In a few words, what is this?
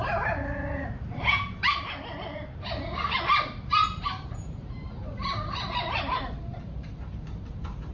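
puppy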